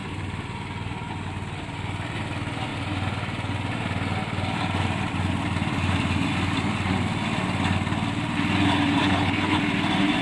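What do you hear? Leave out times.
Portable drum concrete mixer running: its small engine hums steadily while the drum turns a batch of concrete.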